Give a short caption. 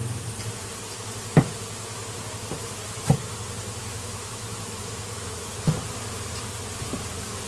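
Honeybees buzzing close by.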